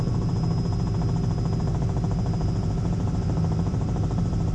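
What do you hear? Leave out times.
Helicopter engine and rotor noise heard from inside the cabin in flight: a loud, steady drone with several constant tones, unchanging throughout.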